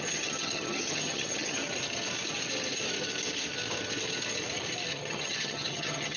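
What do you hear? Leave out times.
Supermarket ambience: a steady background hubbub full of small clinks and rattles.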